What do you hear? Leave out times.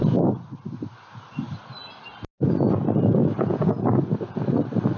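Wind buffeting an outdoor camera microphone in irregular gusts.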